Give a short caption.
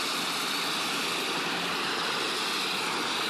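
NLB Spin Jet 40,000 psi rotating water-jet head blasting the floor: a loud, steady hiss of ultra-high-pressure water spray.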